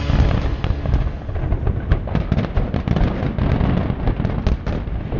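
Fireworks display: aerial shells bursting in a rapid, irregular series of bangs and crackles over a constant low rumble.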